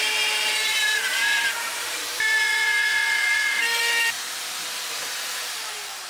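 Corded handheld power tool cutting into a wall: it starts suddenly with a high, screeching whine under load. About four seconds in it is taken off the cut, and the motor winds down with a falling pitch.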